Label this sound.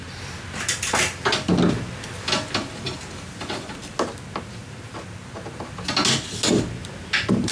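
cordless drill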